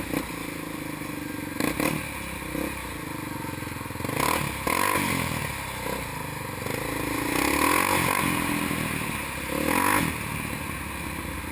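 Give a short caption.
Honda XR 250 Tornado single-cylinder trail-bike engine running through slow traffic.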